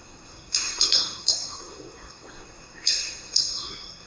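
Computer mouse clicking: five short, sharp clicks, three within the first second and a half and two more a little after the three-second mark.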